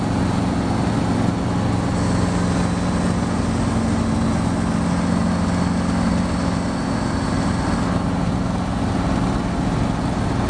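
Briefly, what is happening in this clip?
Robinson R22 helicopter's four-cylinder piston engine and rotors heard from inside the cockpit, a steady drone through lift-off and climb out.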